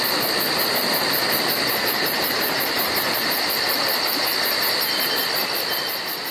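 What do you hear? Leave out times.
Chorus of crickets or similar insects, steady high-pitched trilling with a fast even pulse, over a steady background hiss.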